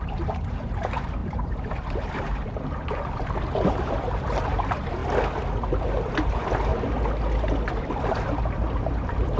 Chemin du Lac, Tresserve, France - Dans les pierres.
Au bord de l'eau dans les pierres, clapotis de l'eau, circulation sur la route voisine.
18 August, 11:30